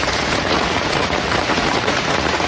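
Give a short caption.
Steady rain falling, an even dense patter that doesn't let up.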